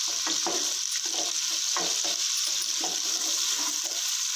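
Sliced sweet potatoes sizzling in hot oil in a kadhai, with a steady hiss and a spatula stirring them through, scraping and knocking against the pan now and then.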